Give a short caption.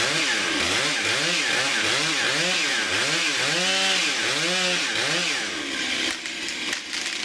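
Chainsaw cutting through a thick, hollow linden trunk during felling.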